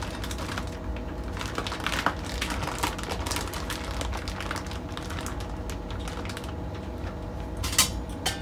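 Thick plastic bag crinkling and rustling as hands work at its knotted, twist-tied top, followed by two sharp clicks about seven and a half seconds in, the first the loudest sound.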